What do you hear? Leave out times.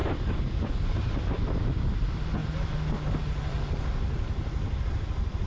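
Bajaj Avenger cruiser motorcycle's single-cylinder engine running at low speed, its note rising and falling with the throttle.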